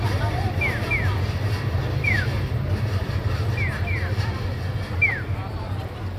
Soundscapes > Urban
passadeira IV
Recorded with an old Zoom H2N, crossing Ueno, in Tokyo.
cityscape, crossing, field-recording, japan, tokyo, ueno